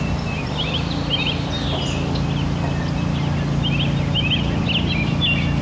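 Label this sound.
birds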